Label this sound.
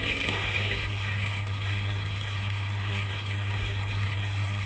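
washing machine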